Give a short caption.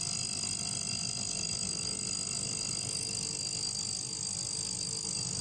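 Ultrasonic cleaner running with water in its tank: a steady high-pitched whine and hiss over a low hum.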